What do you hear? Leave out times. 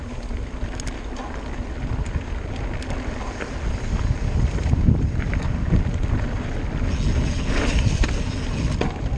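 Mountain bike ridden over a dirt and stony trail: tyre and wind rumble on the microphone, with sharp clicks and rattles as the bike hits stones.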